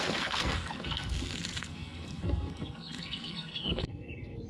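Water splashing beside a kayak as a hooked bass is played in, with a few sharp clicks and birds chirping. The background changes abruptly about three and a half seconds in.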